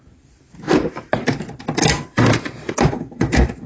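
A quick run of irregular clicks and knocks, handling noise from the coffee maker's power cord and plug being checked and pushed home.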